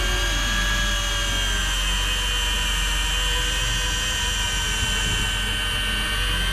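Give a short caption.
Steady machine noise: a low engine hum with a high, steady motor whine above it.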